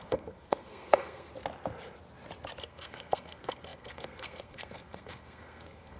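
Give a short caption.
Trigger-style one-handed bar clamps being squeezed tight onto a freshly glued lamination of white oak strips: a series of short ratcheting clicks and knocks of clamp jaws and bars against wood.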